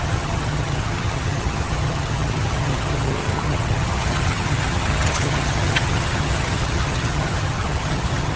Warren Landing Rd, Garrison, NY, USA - Wind, Reeds and Birds
Constitution Marsh Audubon Center and Sanctuary.
Sound of reeds, wind, and birds.
Zoom h6
New York, United States of America